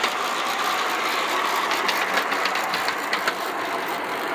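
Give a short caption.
Brass O scale model of a Japanese National Railways C62 steam locomotive running along the track: a steady mechanical whirr of motor and gears with fast, fine clicking and rattling from the wheels on the rails.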